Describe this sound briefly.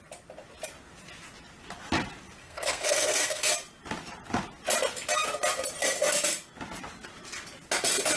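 Tin snips cutting the sheet-metal housing of a recessed light can: irregular sharp metallic snips, crinkling and clinking of the cut metal as the can is handled.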